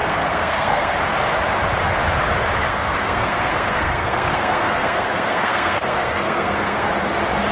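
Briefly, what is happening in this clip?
Steady rush of road traffic noise.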